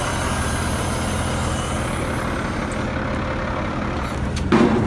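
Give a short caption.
Diesel engine of a wheel loader running steadily as its forks lift a wrecked car onto a trailer.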